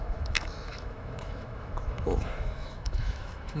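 A few light clicks and taps of plastic interior door trim being handled, the sharpest about half a second in, over a steady low rumble.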